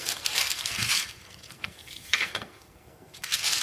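A sheet of tracing paper rustling and crinkling as it is handled and laid flat over a drawing, in three brief bursts with quieter gaps between.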